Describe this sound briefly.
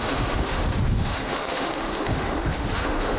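Skateboard wheels rolling on a concrete path, a steady rumble.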